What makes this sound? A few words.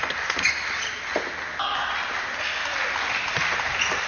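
table tennis ball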